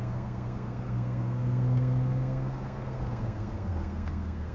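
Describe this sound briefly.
Car engine and road noise heard from inside the cabin while driving.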